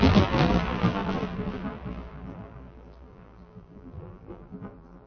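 Thunder: a sharp crack at the start, then a crackling rumble that dies away over about five seconds.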